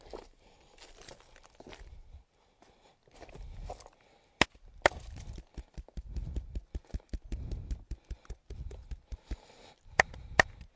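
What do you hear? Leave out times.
Hands massaging bare skin: rubbing and handling noise.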